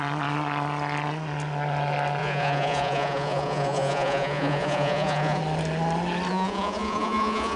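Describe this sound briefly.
Radio-controlled model truck driving over dirt.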